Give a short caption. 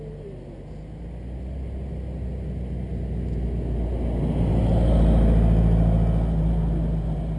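A historic car's engine passing by at a steady pitch.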